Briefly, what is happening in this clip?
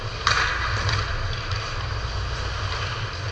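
Background noise of a team game in play: a steady low rumble under a constant hiss, with a few sharp scrapes and knocks.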